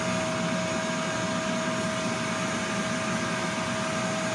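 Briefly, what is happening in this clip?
Ridgid 12-gallon wet/dry shop vacuum running steadily, a constant motor whine over the rush of air, as its hose wand sucks up small bits from a carpet.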